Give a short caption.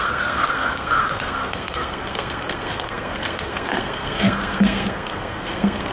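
Wooden spoon stirring bread dough in a carved wooden bowl: irregular small clicks, knocks and scrapes of wood on wood.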